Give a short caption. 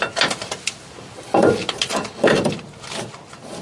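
A wrench turning the mounting bolts that clamp a lift pump and its steel back plate to a truck's frame rail: three bursts of metallic clicking and clinking with short pauses between them.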